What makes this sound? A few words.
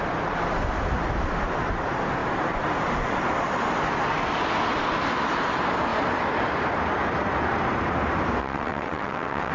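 jet engine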